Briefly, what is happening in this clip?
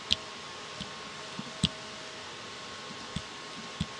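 About half a dozen sharp computer mouse clicks, spaced irregularly over near silence.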